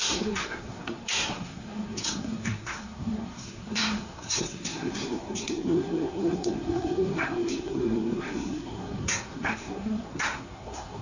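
Small, irregular clicks and taps of a fine beading needle and glass seed beads as the needle picks up beads from a plastic dish and the hands handle beads and thread, two sharper clicks about a second apart near the start. Underneath is a faint steady low hum.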